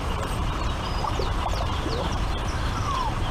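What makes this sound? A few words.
outdoor ambience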